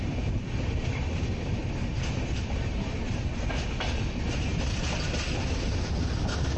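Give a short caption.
Express passenger train running on the track: a steady rumble of the coaches with repeated clicks of the wheels over rail joints.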